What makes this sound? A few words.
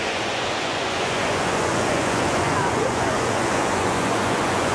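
waterfall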